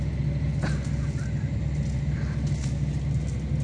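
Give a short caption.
Hitachi hydraulic excavator's diesel engine running steadily at idle, a constant low drone.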